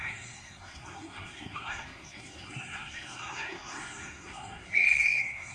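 Rugby players and touchline spectators shouting over a ruck, then a single short, shrill blast of the referee's whistle about four and a half seconds in, stopping play.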